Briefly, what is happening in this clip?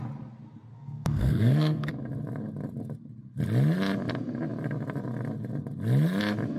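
BMW G82 M4's twin-turbo inline-six through an Armytrix sport-cat downpipe and Valvetronic valved exhaust, revved again and again at standstill: about fourteen quick throttle blips, each rising sharply in pitch and falling back to idle. The later blips come with the exhaust valves open.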